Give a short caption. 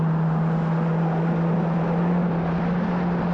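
Kawasaki SX-R 1500 stand-up jet ski's four-stroke inline-four engine running at a steady cruising pitch under a rush of wind and water noise.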